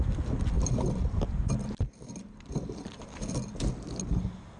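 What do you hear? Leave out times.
Racing quadcopter's brushless motors and propellers whining in a rising pitch.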